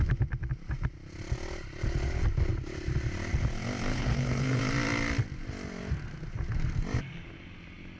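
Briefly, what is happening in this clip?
Honda CRF250 motocross bike's single-cylinder four-stroke engine revving up and down as it is ridden hard around a dirt track.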